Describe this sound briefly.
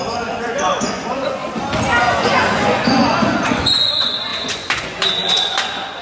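A basketball bouncing on a hardwood gym floor, with voices and short high squeaks echoing in a large gymnasium.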